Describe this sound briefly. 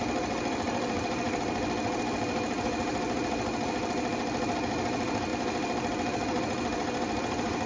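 High-speed individual straw wrapping machine running at about 800 straws a minute on PHA straws: a steady, dense, fast mechanical clatter with constant high and mid tones over it.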